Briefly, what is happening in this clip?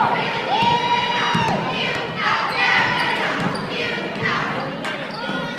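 A basketball being dribbled on a hardwood gym floor, with players and spectators talking and shouting, all echoing in a large gym.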